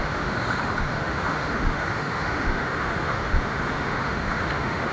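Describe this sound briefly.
Steady wind noise on a small camera microphone.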